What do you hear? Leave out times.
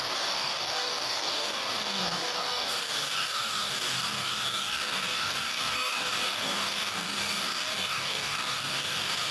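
Table saw running steadily and cutting through a large sheet of board.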